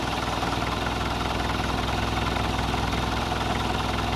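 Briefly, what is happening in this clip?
A vehicle engine idling.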